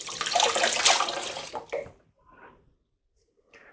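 Water running from a tap as hands are washed under it. It runs for about two seconds and then stops, leaving a few faint small sounds.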